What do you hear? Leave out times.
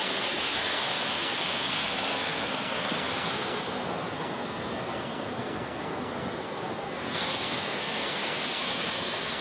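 Water rushing steadily over a rocky waterfall, a loud, even hiss.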